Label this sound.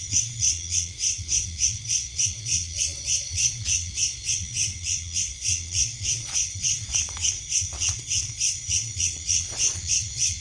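insects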